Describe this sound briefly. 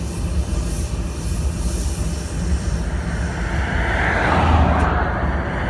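Road traffic passing close by: several vehicles swelling up and fading away one after another.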